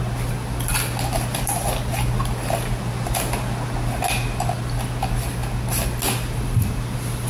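Small plastic drink bottle handled and its cap put back on, giving a scatter of short clicks and taps, then a soft thump near the end as the bottle is set down.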